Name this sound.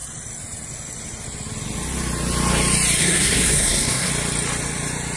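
vehicle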